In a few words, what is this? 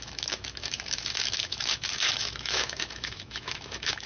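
plastic wrapper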